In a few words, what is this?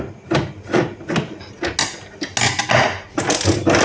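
printer panel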